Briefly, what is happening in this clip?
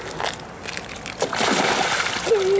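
A person wading slowly into an ice hole in a frozen lake: a few sharp cracks and clicks of ice underfoot.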